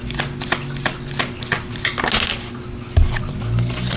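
Tarot cards being shuffled by hand: a quick run of light card clicks, about four a second, that thins out after two and a half seconds. A single low thud follows a little past three seconds.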